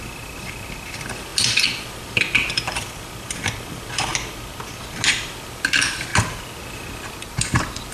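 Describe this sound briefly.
Light, irregular clicks and scrapes of a small pick prying a tight plastic ring gear out of a starter motor's housing, about a dozen ticks spread unevenly.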